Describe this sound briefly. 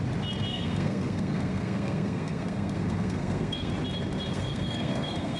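A procession of motorcycles and scooters passing one after another, sportbikes and scooters mixed, with their engines running steadily. A high steady tone sounds on and off over the engines.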